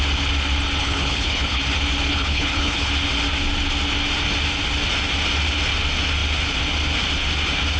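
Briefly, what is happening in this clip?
Wind buffeting the microphone on a moving BMW motorcycle, with the bike's engine running at a steady pitch underneath.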